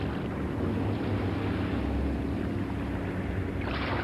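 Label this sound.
sea waves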